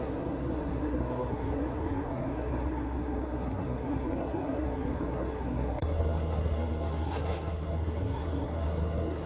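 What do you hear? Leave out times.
Engine and machinery of a steel commercial fishing boat running with a steady drone and hum.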